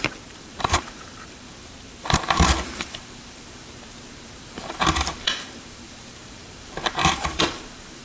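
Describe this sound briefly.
A blade slicing through leather.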